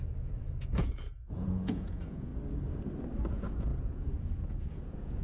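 Car idling with a steady low rumble while a car door is handled and pulled shut. One sharp knock about a second in is the loudest sound, with smaller clunks later.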